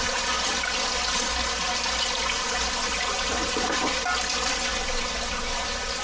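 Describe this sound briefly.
Steadily running water.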